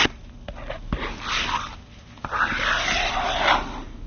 This is the lil' Wifey lathe & plastering the walls, or mixing creams, or ice skating...😁